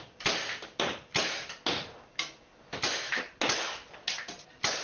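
Air pistol firing steel BBs: about nine sharp cracks in quick, uneven succession, each with a short ring, and fainter ticks in between.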